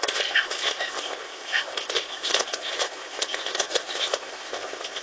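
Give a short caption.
Kitchen knife chopping bread crusts on a wooden cutting board. It makes a quiet, fast, uneven run of light knocks as the blade strikes the board.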